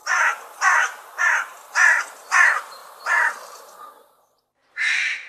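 A crow cawing: six harsh caws in an even series, then a pause and a single caw about four and a half seconds in.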